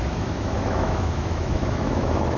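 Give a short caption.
Steady outdoor background rumble, low and unevenly fluctuating.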